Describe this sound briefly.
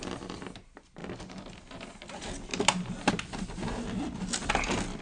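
Large clear plastic blister tray being slid out of its box and handled, plastic rubbing and scraping.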